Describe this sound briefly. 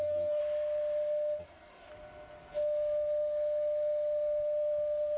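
Kominato Railway Satoyama Torocco locomotive sounding its whistle in three long blasts at one steady pitch with a hiss.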